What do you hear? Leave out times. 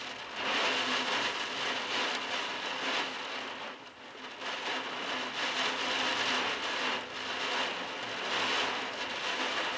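Torrential wind-driven rain pelting roof tiles.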